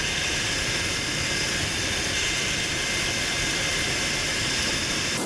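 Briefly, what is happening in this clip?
EH-101 Merlin helicopter's turbine engines and rotor, heard loud and steady from the open cabin door during a hoist, with a steady high whine over the rushing noise. The sound changes abruptly several times, as if between clips.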